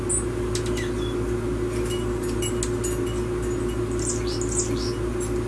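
Small songbirds giving short, high chip notes and calls, most of them clustered between about one and a half and four and a half seconds in, over a steady low hum.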